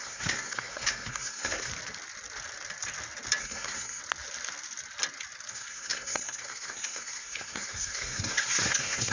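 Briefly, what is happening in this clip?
Bicycle ridden over a rough dry dirt track: tyres crunching on the soil, the frame and fittings rattling in quick clicks over bumps, and dry grass brushing past.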